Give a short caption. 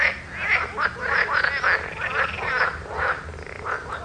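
A chorus of pond frogs croaking.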